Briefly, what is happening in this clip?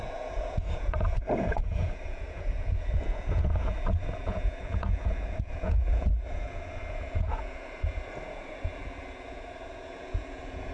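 Muffled underwater sound picked up by a GoPro Hero 3 inside its waterproof housing.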